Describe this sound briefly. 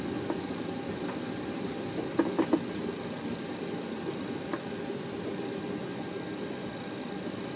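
Flight-deck noise of a Boeing 737-800 rolling out and taxiing after landing: a steady rumble of its CFM56 engines at idle and the airflow, slowly growing quieter. A few short, sharp clicks come through in the first two-thirds.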